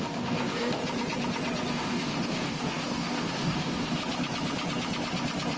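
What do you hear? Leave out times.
Automatic N-fold hand towel paper machine running: a loud, steady mechanical clatter with a fast, even rhythm over a steady hum.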